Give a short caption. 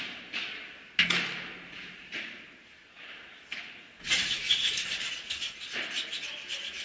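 Padel rally: sharp, echoing pops of the ball off rackets and bounces, in quick succession.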